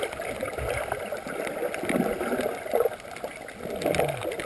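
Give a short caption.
Muffled underwater water noise picked up through a GoPro's waterproof housing: water surging and gurgling around the camera in rising and falling waves, with a few dull low thumps.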